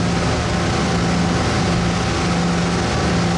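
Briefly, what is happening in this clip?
Boat engine running steadily, with water and wind noise on the microphone.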